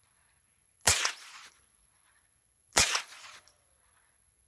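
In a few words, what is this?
rifle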